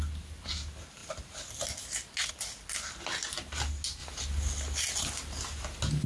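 Thin plastic piping bag filled with clear slime crinkling in the hands, with scissors snipping through its tip partway through. A soft low thump a little before the end is the loudest sound.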